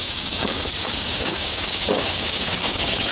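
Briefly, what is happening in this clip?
Steady high-pitched buzzing of insects in summer woodland, with a few faint steps in the grass.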